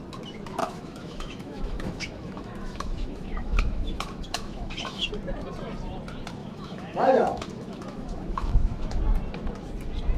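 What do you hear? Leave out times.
Pickleball rally.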